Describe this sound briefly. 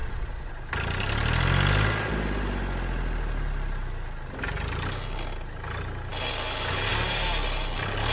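Tractor engine idling with a steady low chug.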